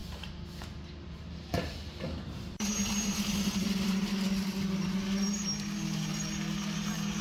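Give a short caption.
A shovel scraping and knocking through wet mortar in a few separate strokes.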